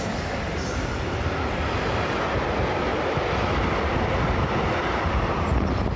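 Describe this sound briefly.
Intermodal freight train, lorry trailers and tank containers on flat wagons, approaching and passing close by at speed.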